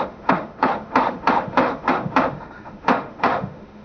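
A quick run of about a dozen sharp knocks, roughly three a second, each with a short ringing tail, stopping shortly before the end.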